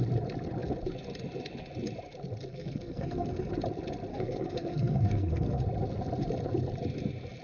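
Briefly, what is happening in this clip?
Scuba regulator breathing heard underwater.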